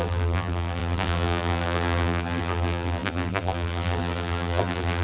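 Sailing yacht under way on lake water: a steady hiss of water washing along the hull, with a low engine drone underneath and a few faint clicks.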